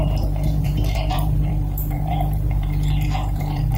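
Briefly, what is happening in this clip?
Beer being poured slowly from an aluminium can into a glass.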